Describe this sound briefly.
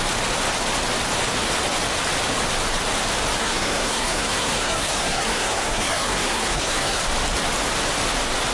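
Steady rain falling, an even hiss of many drops.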